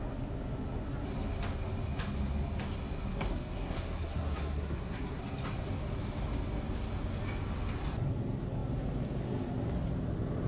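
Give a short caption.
Chicken deep-frying in a large wok of oil: scattered crackles and pops over a steady low rumble.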